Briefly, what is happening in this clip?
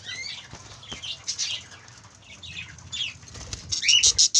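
Budgies chirping and squeaking in a wire cage.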